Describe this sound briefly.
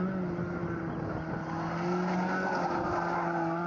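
Open-wheel dirt-track race car's engine running hard as it laps the oval.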